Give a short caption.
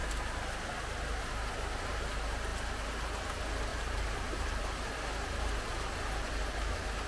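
Steady rain falling, with individual drops ticking now and then and a low rumble underneath.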